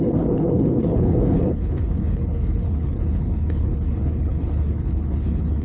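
Steady rumble of jet engines and airflow inside an airliner cabin during the descent. About two seconds in it changes abruptly to a deeper, lower rumble with a faint steady hum.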